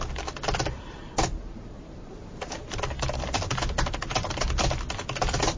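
Typing on a computer keyboard: an irregular run of key clicks, with a couple of louder keystrokes.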